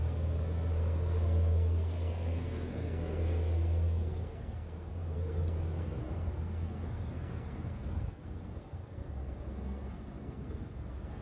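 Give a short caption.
Road traffic running along a multi-lane city street.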